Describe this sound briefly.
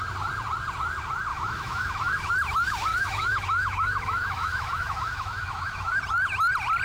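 Several police vehicle sirens sounding at once, with overlapping wails and rapid yelp sweeps over the low rumble of vehicle engines.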